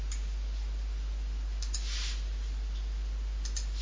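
Computer mouse buttons clicking: a single click, then two quick press-and-release pairs, with a brief soft rush of noise between them, over a steady low hum.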